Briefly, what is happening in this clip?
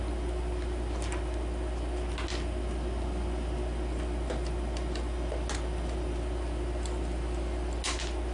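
Steady low hum, with a few short, sharp clicks and knocks scattered through it from multimeter test leads and wires being handled.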